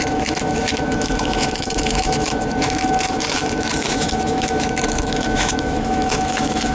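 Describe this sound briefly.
Foil-jacketed fibreglass pipe insulation being torn and crinkled off a chilled-water pipe by hand.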